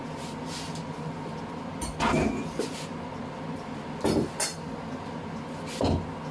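Kitchen utensils knocking against a bowl: three short clatters about two seconds apart, over a faint steady hum.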